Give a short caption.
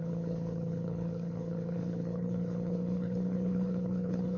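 BMW N54 twin-turbo inline-six engine idling steadily.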